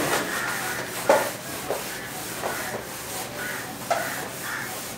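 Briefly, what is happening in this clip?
Whiteboard being wiped clean by hand: a faint run of repeated rubbing strokes across the board, with a few light ticks.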